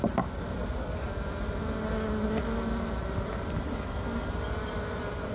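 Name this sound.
honey bee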